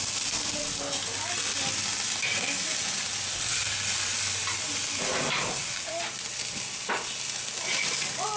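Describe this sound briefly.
Pork belly slices and steaks sizzling directly over hot charcoal on a kettle grill as they are seared crisp. Metal tongs click and scrape on the grate at intervals as the meat is turned and moved.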